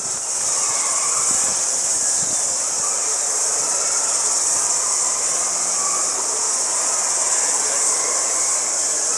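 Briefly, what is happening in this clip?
Steady, high-pitched insect drone that holds without a break, over a faint murmur of distant voices.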